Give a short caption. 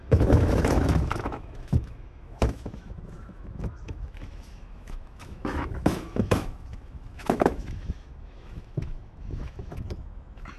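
A series of irregular knocks, bangs and thuds of equipment being handled.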